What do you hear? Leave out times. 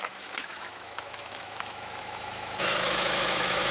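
A car's tyre slowly rolling over and crushing plastic toys, with several short bursts of cracking and crunching over the car's engine running at idle.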